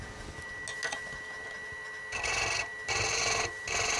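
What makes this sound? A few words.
hand tool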